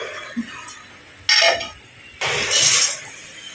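A sharp metallic clink of kitchen utensils, then a short scraping rustle of a steel ladle stirring small dried fish in a wok.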